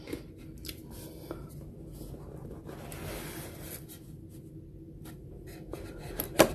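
Hands opening the two hinged doors of a stiff cardboard phone box and handling it: faint rubbing of card on card with a few light taps and clicks. The sharpest click comes a little past two-thirds of the way through.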